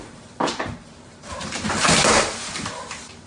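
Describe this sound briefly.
Large cardboard shipping box of a gaming chair being handled and opened: cardboard scraping and flaps knocking in a few separate strokes.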